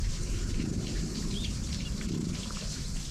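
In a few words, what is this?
animal calls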